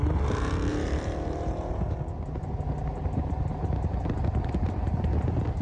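Car engine revving, rising in pitch about half a second in, then running loud with a deep rumble.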